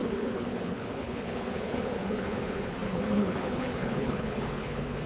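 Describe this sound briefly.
A honey bee swarm buzzing in a steady, dense hum.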